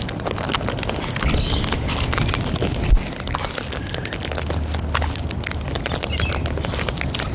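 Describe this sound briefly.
Sulphur-crested cockatoos feeding from plastic seed tubs: a dense, irregular run of small crunches and clicks as their beaks work through the seed and knock against the containers.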